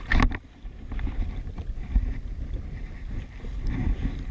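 A Yamaha WaveRunner jet ski idling, a steady low rumble under wind buffeting the microphone. Two loud knocks in the first half-second as the camera is jostled.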